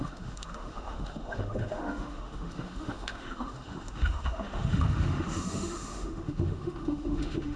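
Underwater sound through a camera housing: a steady crackle of small clicks over a low water rumble, with a louder rush of bubbles about four and a half seconds in, typical of a scuba diver exhaling through a regulator.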